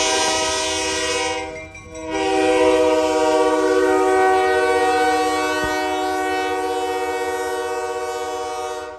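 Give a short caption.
Diesel freight locomotive's multi-note air horn blowing for a grade crossing.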